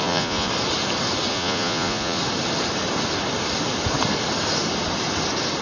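Steady hiss of a cloth being wiped over a shelf top, with a few faint scrapes.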